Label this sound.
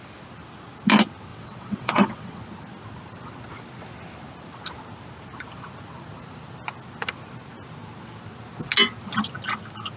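insect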